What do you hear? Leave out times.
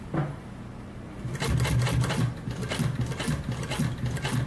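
Nakajima-built Chandler TDU N62 walking foot industrial sewing machine stitching through leather.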